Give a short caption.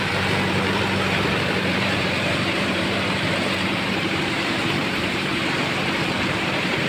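Compact farm tractor's engine running at a steady speed as the tractor drives through mud.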